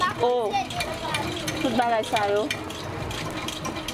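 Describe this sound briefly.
A woman talking in Haitian Creole, with short pauses, over steady low outdoor background noise.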